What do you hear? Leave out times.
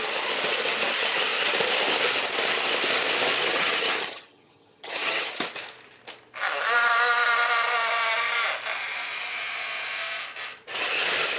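Tyco Monster Traxx RC tank's electric motors and plastic gearboxes running on the high speed setting, first in many short on-off bursts.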